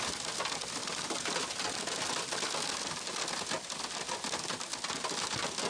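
Hail pelting a car's windscreen and bonnet, heard from inside the car: a dense, rapid patter of hard ticks that keeps up steadily.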